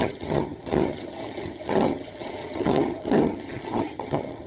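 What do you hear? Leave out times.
Packaging being handled: irregular knocks and rustles of bubble wrap and cardboard, often two or three in quick succession.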